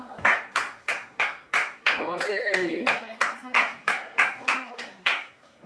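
Rhythmic flamenco handclaps (palmas), about three a second, with a voice calling out over them in the middle. The claps stop shortly before the end.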